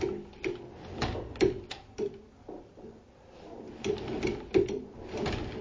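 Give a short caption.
Spools of electrical wire being handled and hung up.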